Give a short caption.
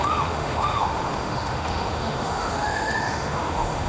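Birds calling over a steady outdoor hiss.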